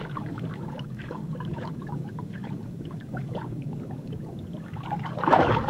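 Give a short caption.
Pirarucu (arapaima) sucking in prey underwater.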